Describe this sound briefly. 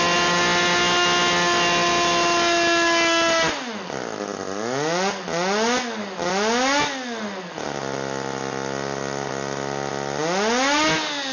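Small see-through Wankel rotary engine revving hard: it runs unevenly at lower speed.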